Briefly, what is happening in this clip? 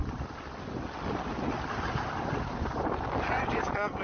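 Wind rushing over the microphone and skis scraping on snow during a ski run.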